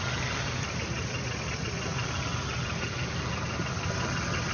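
Nissan Patrol K160's SD33 turbo-diesel inline-six running steadily at low revs as the truck crawls up a steep dirt trail.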